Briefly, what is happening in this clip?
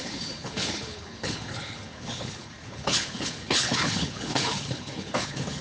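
Passenger train running on the track: a steady low rumble from the coaches, with the wheels clacking irregularly over rail joints.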